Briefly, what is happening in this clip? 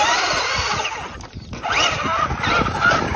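Electric RC truck's motor whining in repeated bursts.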